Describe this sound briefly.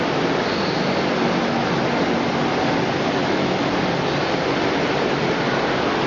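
Automatic french fries production line running: conveyors and machine motors give a steady, even rush of noise.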